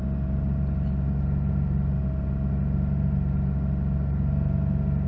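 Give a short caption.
Porsche 930's air-cooled turbocharged flat-six running at raised revs.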